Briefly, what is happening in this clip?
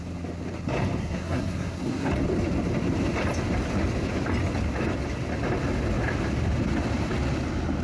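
Heavy diesel machinery running steadily, with repeated sharp knocks and clatter of rock being tipped and pushed.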